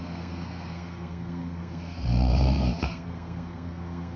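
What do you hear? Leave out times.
A person in deep sleep, lying on their back with mouth open, snoring loudly.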